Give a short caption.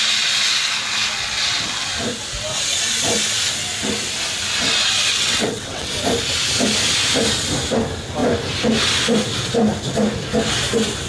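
Ffestiniog Railway Double Fairlie steam locomotive Merddin Emrys moving off.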